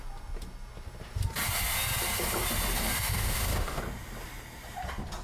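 Compressed air venting from a JR Central 373 series electric train's pneumatic system: a sharp hiss starting about one and a half seconds in and cutting off about two seconds later, over a low rumble and a few knocks from the car.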